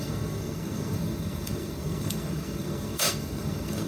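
Redmond glass electric kettle boiling a water-and-vinegar descaling solution with a steady low rumble, then its automatic switch clicks off sharply a little after three seconds in as the water reaches the boil.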